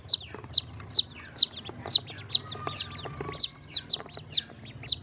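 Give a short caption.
Black chicks and yellow ducklings peeping.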